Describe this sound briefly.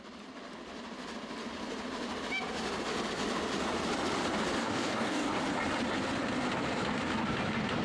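A train passing.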